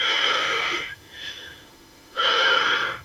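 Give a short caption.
A man breathing heavily to catch his breath after a set of weight reps, with two long, loud breaths and a fainter one in between.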